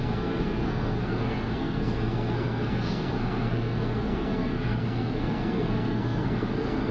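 Steady low rumble and hum of an LRT Line 2 train running along its elevated track, heard from inside the carriage.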